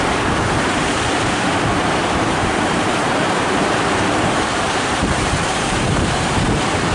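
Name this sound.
rain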